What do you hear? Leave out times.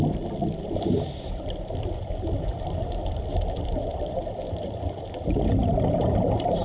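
Scuba diver's breathing heard underwater through the camera housing.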